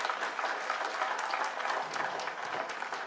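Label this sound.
applause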